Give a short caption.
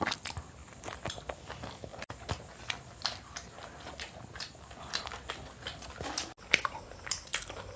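Close-miked chewing of pizza: irregular soft crunches and wet mouth clicks as a slice and its crust are bitten and chewed.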